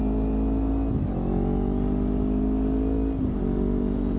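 Kawasaki Ninja 250R's carbureted parallel-twin engine running at a steady cruising speed. Its note breaks and shifts in pitch briefly twice, about a second in and again about three and a half seconds in.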